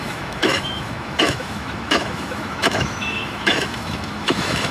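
Pickaxe striking dry, hard-packed soil: about six sharp blows at a steady pace, roughly one every three-quarters of a second.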